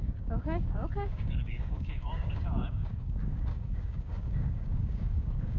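Wind buffeting a helmet-camera microphone as a horse travels over grass, with its hoofbeats beneath and brief snatches of voice about a half and two and a half seconds in.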